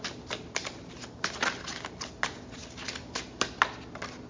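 A deck of oracle cards being shuffled by hand: an irregular run of soft, short card clicks and flicks, a few sharper than the rest.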